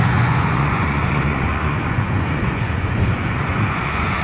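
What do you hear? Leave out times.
Twin Pratt & Whitney Canada PW545 turbofans of a Cessna Citation 560XL spooling up for takeoff. A steady jet rush.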